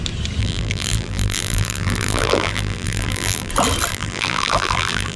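Daiwa Regal 1000 spinning reel being cranked with fine ticking while a small panfish is reeled in, splashing at the surface in short bursts.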